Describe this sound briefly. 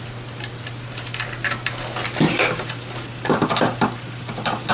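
Irregular small clicks and knocks of a screwdriver and wire leads being worked at the terminal screws of a power supply and a magnetic contactor, over a steady low hum.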